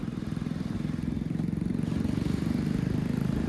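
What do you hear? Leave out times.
Motorcycle engine running while riding, a steady fast pulsing that grows a little louder.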